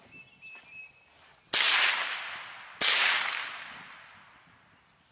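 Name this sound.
rifle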